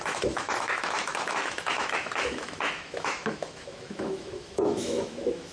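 A small crowd clapping: dense applause for about four seconds that then thins out, with one sharp knock about four and a half seconds in. The applause greets a speaker who has just been invited to the microphone.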